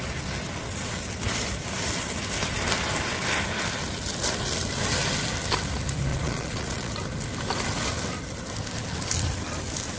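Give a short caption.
Matchstick model bridge burning in open flames: a steady crackle with scattered sharp snaps.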